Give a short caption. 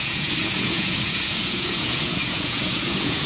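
BR Standard Class 4MT 2-6-4 tank locomotive No. 80072 working a passenger train past, a loud, steady rush of steam exhaust and running noise.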